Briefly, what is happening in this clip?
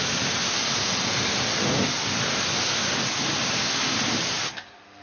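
Kranzle K7 pressure washer lance spraying a steady jet of water, hissing as it rinses snow foam off a car's bodywork.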